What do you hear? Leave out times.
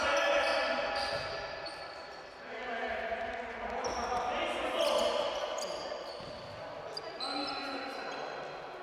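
Futsal ball being kicked and bouncing on a hard indoor court, with players' shouts, all echoing in a large sports hall.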